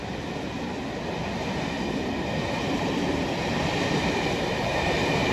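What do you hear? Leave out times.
A railtour's rake of passenger coaches running past on the line below, the wheels rolling with a steady high ringing from wheels and rails.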